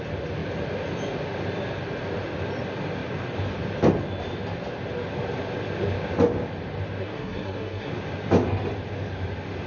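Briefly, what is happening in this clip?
Moving train heard from inside its carriage: a steady rumble of the wheels on the rails.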